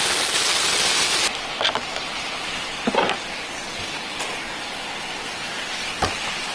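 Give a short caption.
A kitchen knife slicing cherry tomatoes, tapping sharply on a wooden cutting board.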